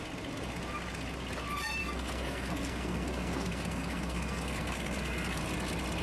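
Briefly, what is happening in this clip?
Class 42 'Warship' diesel-hydraulic locomotive D821 'Greyhound' approaching and passing beneath.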